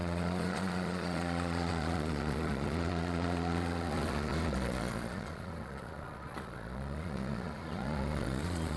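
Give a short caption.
Off-road 4x4's engine revving hard in long rising and falling surges under load as the vehicle works its way out of a deep mud-hole.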